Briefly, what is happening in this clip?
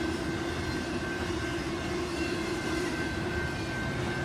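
Double-stack intermodal freight cars rolling past: steady rumble of steel wheels on rail, with a steady ringing tone underneath and occasional clicks over the rail joints.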